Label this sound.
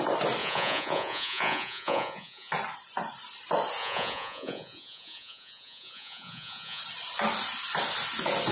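stirring pan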